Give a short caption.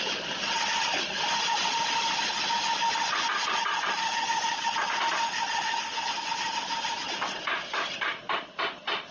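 Bandsaw running and cutting into a thick round log, a steady machine noise with a constant whine.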